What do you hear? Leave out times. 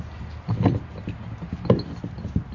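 A dozen or so irregular knocks and clicks as wooden battens and small clamps are handled and set against the wooden wave break and fiberglass hull.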